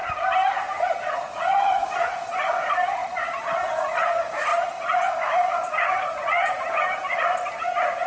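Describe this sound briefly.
A pack of rabbit dogs baying as they run a jumped rabbit's trail.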